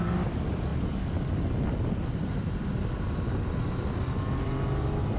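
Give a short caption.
Yamaha XSR900's three-cylinder engine pulling hard under a rider, its revs climbing and falling again and again as the bike accelerates and backs off through the bends.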